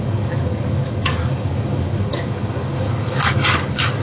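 Protective plastic film being peeled off an LCD screen: about five faint, scattered ticks and crackles over a low steady room hum.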